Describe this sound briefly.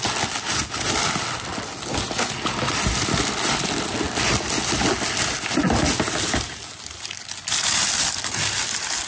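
Thin white plastic wrapping rustling and crinkling as it is handled and pulled out of a cardboard box, with cardboard flaps and insert sliding and knocking.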